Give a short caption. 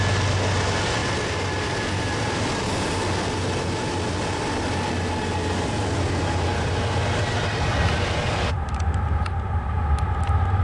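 Freight train passing close by, with locomotive diesel engines droning and wheels rumbling on the rails. After a sudden change, a BNSF locomotive's multi-chime air horn sounds as the train approaches.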